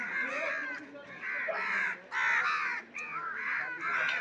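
Several crows cawing over one another, call after call.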